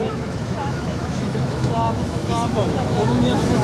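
Steady low rumble of street traffic and wind, with a few scattered voices from the crowd.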